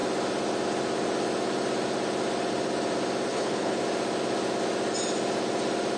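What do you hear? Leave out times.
A steady, loud machine drone that holds one even pitch throughout, with a few faint metallic clicks as engine parts are handled.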